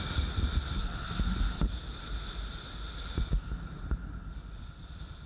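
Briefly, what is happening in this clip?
Royal Enfield Bullet 500's single-cylinder engine running at road speed under steady wind noise.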